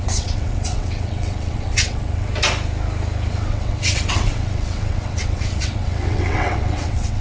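Scattered light clicks and taps from footsteps in slide sandals on concrete and from hands working boards on a car roof rack, over a steady low hum.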